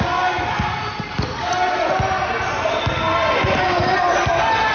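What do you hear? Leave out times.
A basketball bouncing again and again on a gym floor as it is dribbled, with sneakers squeaking and voices of players and spectators echoing through the hall.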